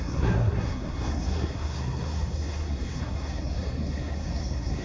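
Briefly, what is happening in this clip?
An OTIS GeN2 gearless lift car travelling upward: a steady low rumble and hum of the ride.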